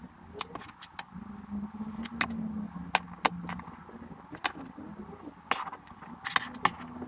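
Solid wooden Cuboro marble-run blocks knocking and clacking as they are picked up and set down against one another on a wooden tabletop: a string of sharp, irregular knocks, with a quick cluster near the end.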